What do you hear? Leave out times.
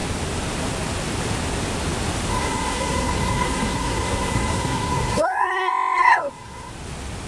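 Steady rush of churning whitewater at a river standing wave.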